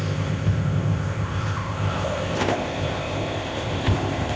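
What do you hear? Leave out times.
Tracked armored vehicle on the move: its tracks and steel parts clank and rattle over a steady engine hum.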